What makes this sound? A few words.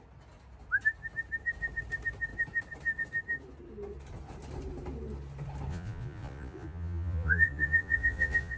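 whistle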